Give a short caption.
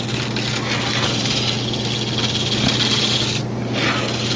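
Modified Tomytec Bus Collection model buses running in a line, their tiny drive motors and gears giving a high, hissing whir that cuts out briefly several times, over a steady low hum.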